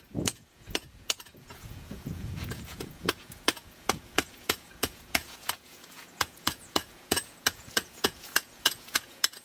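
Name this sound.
digging tool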